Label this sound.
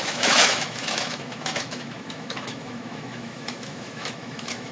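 plastic bag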